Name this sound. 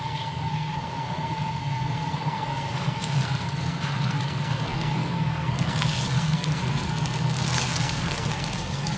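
frying food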